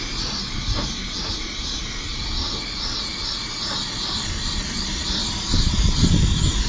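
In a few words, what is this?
spray can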